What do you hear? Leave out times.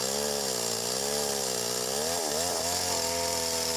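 Stihl MS 381 two-stroke chainsaw running at high revs while ripping lengthwise through a large red meranti log. The engine pitch dips and recovers over and over as the chain loads up in the cut.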